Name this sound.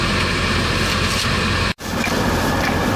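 knife chopping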